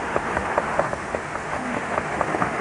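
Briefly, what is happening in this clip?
Audience applauding: a dense, irregular patter of hand claps.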